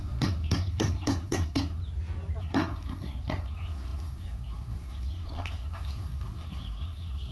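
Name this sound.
hammer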